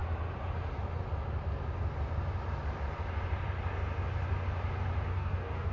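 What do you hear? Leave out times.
A patrol ship's engines running with a steady low drone.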